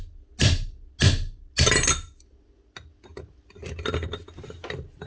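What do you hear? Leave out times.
A hand-held gas blowtorch flame hisses steadily, heating a Rotabroach mag drill's bearing housing to free its worn needle bearing.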